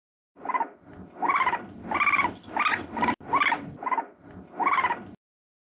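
Raccoon vocalizing: a run of about eight short, pitched calls, roughly one every two-thirds of a second, the middle ones loudest.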